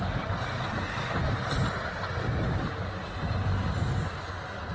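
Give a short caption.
Heavy diesel engines of a Volvo EC480D excavator and a MAN tipper truck running steadily during loading.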